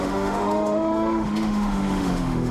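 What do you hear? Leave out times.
Porsche 996 GT3's flat-six engine at full effort on a rally stage, heard from inside the cabin: the revs climb hard through the gears and drop away repeatedly as the driver lifts and brakes for corners.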